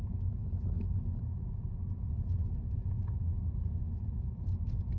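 Car driving on an asphalt road, heard from inside the cabin: a steady low rumble of road and engine noise.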